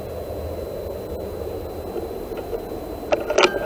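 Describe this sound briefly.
Weihrauch HW100 air rifle firing.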